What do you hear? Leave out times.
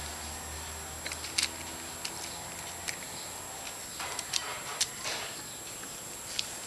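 Scattered soft clicks and rustles of a toddler handling a small ball, over a steady background hiss.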